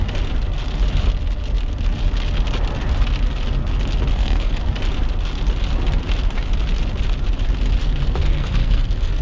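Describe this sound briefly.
Rain pattering steadily over a heavy low rumble.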